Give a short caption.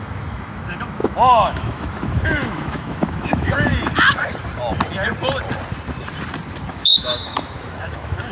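Players' voices calling out across an open playing field.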